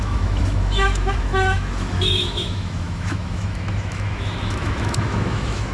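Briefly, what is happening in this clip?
Steady low engine rumble of road traffic.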